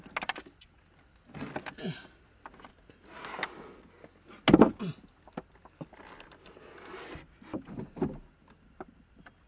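Handling noises as a spiny catfish is worked free of a nylon gill net and its spine broken off: net rustling and scattered knocks against the wooden canoe, with one loud sharp knock about four and a half seconds in.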